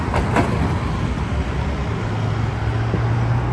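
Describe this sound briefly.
Street traffic with a motor vehicle's low engine hum.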